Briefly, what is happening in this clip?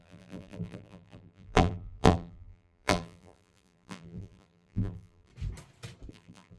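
Hammer knocking and scraping at a weathered log wall, chipping away rotten wood. Sharp blows are mixed with rubbing and scraping.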